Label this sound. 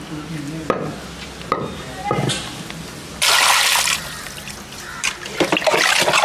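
water splashing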